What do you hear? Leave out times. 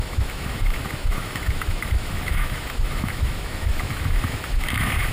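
Wind buffeting the microphone of a body- or ski-mounted action camera.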